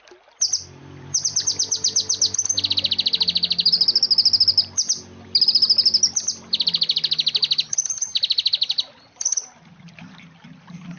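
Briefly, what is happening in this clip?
Songbird training recording of rough, fast 'tembakan' phrases: loud bursts of rapid repeated high notes and rolling trills, broken by short pauses. A low hum runs under part of each sequence.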